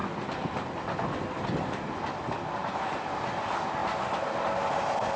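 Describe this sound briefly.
Renfe Talgo passenger trainset running past, its wheels clattering over the track with a steady whine over the top.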